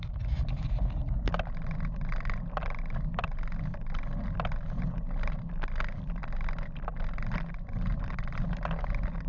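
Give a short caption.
Steady low rumble of wind and road on the microphone of a camera riding along on a moving road bike, with frequent sharp clicks and knocks throughout.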